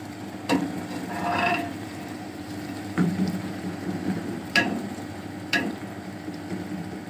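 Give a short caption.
Dough pastries sizzling in hot oil in a large metal pot, with metal tongs and a spoon clicking and scraping against the pot at irregular intervals.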